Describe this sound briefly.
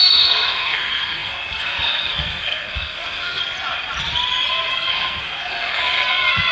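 Basketball game sounds in a large hall: a ball bouncing on the court in scattered thuds, over continuous chatter of players and spectators.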